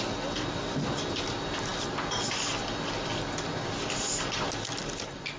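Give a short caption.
Drawing tools handled on paper: a fine-liner pen making brief scratchy strokes, and a plastic drawing template being moved.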